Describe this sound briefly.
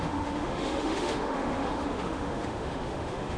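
Falling snow pattering on the fabric of a hunting ground blind: a steady hiss of small scattered ticks over a low rumble.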